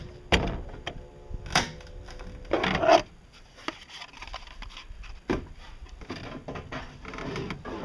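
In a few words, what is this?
hole cutting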